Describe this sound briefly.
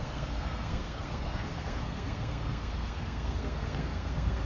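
Street ambience.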